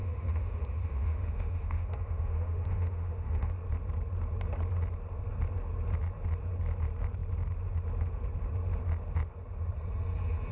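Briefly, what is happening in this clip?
Wind buffeting the camera microphone on a road bicycle riding in a race pack at about 25 to 29 mph, a loud, steady rumble with a steady hum over it and a few brief clicks.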